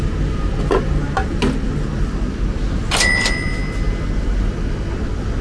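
A few sharp clicks and knocks as a drink can is taken out of a vending machine's dispensing slot, then a metallic clink that rings on for about a second, over a steady low hum.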